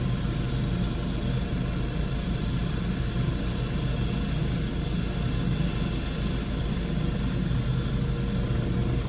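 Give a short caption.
Eurocopter EC135 medical helicopter running on the ground with its rotor turning: a steady high turbine whine over a low rotor rumble.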